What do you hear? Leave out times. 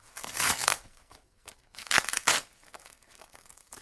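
Bubble wrap and plastic packing film on a courier parcel crinkling and being torn by hand.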